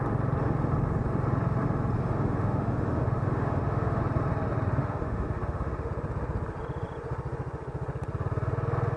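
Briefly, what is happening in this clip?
Motorcycle engine running steadily while riding, with wind and road noise.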